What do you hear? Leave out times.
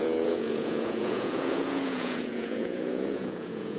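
Yamaha Serow 225WE's single-cylinder four-stroke engine, heard from on board, rising in pitch as it revs up and dropping back again and again while the bike is ridden through a riding-skills course.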